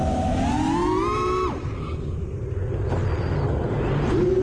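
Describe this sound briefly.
Five-inch FPV quadcopter's four 2450kv brushless motors with three-blade props, whining in quick glides that rise and fall in pitch as the throttle is worked through turns.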